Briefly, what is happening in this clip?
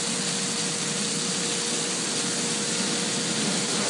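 Hot carnauba wax solution gushing and splashing down in a foamy cascade from an NS Bubblizer applicator in a car-wash tunnel.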